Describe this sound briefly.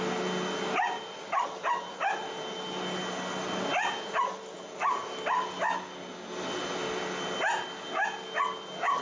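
A dog barking over and over at a running Hoover upright vacuum cleaner, whose motor hums steadily underneath. The barks come in quick runs of several at a time, with short pauses between runs.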